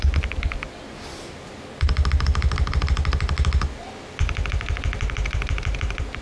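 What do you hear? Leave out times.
Typing on a GMK67 mechanical keyboard with lubed Gateron KS3 Yellow linear switches and a one-layer tempest mod: fast bursts of keystrokes with short pauses between them, and a brief lull a little past the two-thirds mark.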